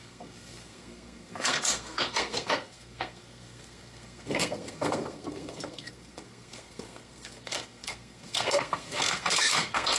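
Hand-operated floor corker in use: short runs of clicks and knocks as the bottle and cork are handled, then a louder, dense run of clicks and knocks about nine seconds in as the lever is pulled down and the cork is pressed into the wine bottle.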